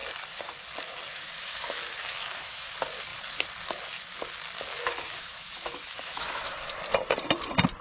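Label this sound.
frying pan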